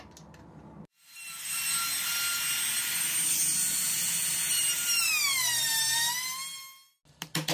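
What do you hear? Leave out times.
Electric trim router cutting grooves in a pine board: a loud steady high whine that drops in pitch as the bit takes the cut, in long passes with short gaps and some knocks between them.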